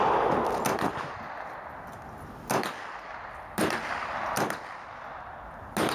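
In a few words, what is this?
rifle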